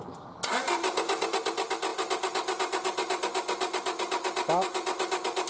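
1999 Honda Civic's 1.6-litre VTEC single-overhead-cam four-cylinder being cranked by the starter, turning over with a fast, even rhythm without catching, then cutting off suddenly. It does not fire because there is no spark from the ignition coil, which the mechanic takes for a failed coil.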